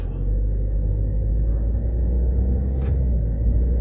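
Steady low rumble of a running vehicle.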